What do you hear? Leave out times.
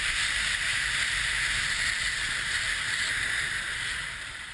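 Rushing wind noise on the camera of a ski jumper speeding down the in-run and through the air over the landing hill.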